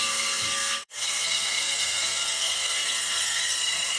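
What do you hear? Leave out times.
A power tool running under load with a steady whine, grinding or cutting, heard in several short stretches that cut off abruptly and start again.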